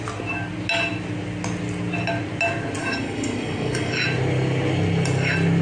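Metal spoon clinking against a glass bowl several times while scooping cucumber pieces out of sugar water. Each clink rings briefly, and the sharpest comes about a second in.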